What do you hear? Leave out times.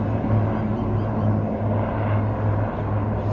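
A formation of four helicopters flying overhead, rotors and engines running in a steady, loud, low sound.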